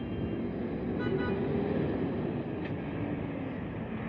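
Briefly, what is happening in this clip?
City street traffic: buses and cars passing, their engines rising and falling in pitch as they pull away.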